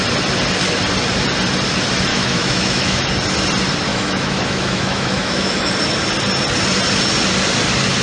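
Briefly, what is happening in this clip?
Steady low drone of a fire truck's diesel engine idling, over the noise of city street traffic.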